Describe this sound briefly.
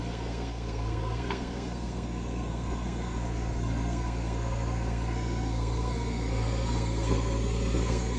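Heavy diesel engines idling steadily with a deep, low rumble.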